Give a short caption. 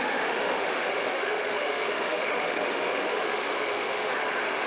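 A handheld hair dryer on its low setting, blowing steadily on a dog's beard.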